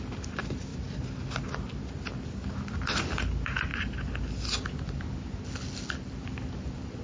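Hard plastic toy capsule being handled and snapped open: light taps, then one sharp click about three seconds in, a few quick smaller clicks and a brief plastic rustle, and another short rustle about six seconds in.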